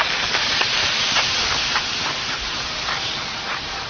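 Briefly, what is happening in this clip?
Wooden pallet shoved across loose gravel.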